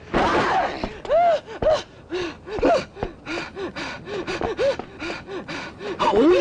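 Two kung fu fighters' quick string of short shouts and grunts, several a second, mixed with sharp hits of punches and blocks, as dubbed into an old martial-arts film soundtrack.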